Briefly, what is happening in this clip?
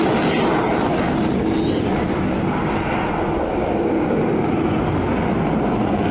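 Jet aircraft engine noise heard from the ground, a steady loud rumble that carries on without a break as the jet flies overhead.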